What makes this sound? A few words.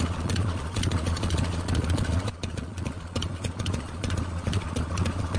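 motorcycle engine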